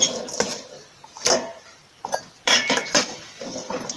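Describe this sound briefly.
Scattered clicks and knocks.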